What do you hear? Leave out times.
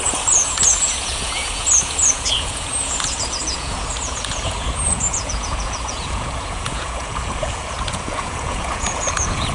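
Raw sewage gushing and bubbling up out of a road manhole.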